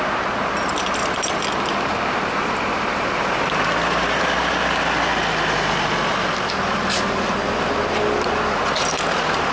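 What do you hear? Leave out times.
Light metal jingling, like keys, over steady street and traffic noise.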